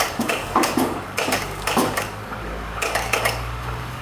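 Metal clinks and knocks from parts of a polyethylene pipe butt fusion welding machine being handled, then a low steady motor hum from about two seconds in.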